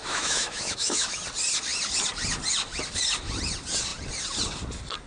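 A carbon fishing pole being shipped back hand over hand after a strike, the pole rubbing and rasping as it slides back in repeated strokes, two or three a second. A sharp click sounds about five seconds in.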